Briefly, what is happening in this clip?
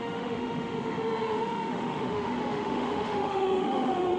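Metro de Madrid S7000 electric train arriving and braking to a stop, growing louder as it approaches.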